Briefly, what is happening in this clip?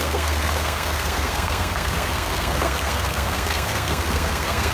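Shallow, rocky creek running over stones in a steady rush of water. A low rumble comes and goes underneath.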